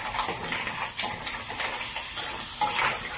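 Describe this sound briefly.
Mussels and shrimp sizzling in a stainless steel wok, with a steady hiss, while a wooden spoon stirs them.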